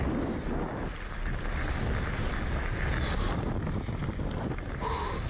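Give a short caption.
Wind buffeting the microphone of a mountain bike at downhill speed, over the steady noise of knobby tyres on gravel and the clatter of the bike over rough ground.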